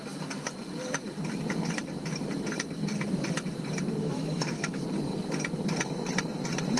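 Coleman lantern burning with a steady hiss after its new mantle has been lit, with irregular metallic clicks and rattles from hands working its pump and valve.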